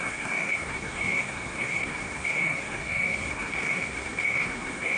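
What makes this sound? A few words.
cricket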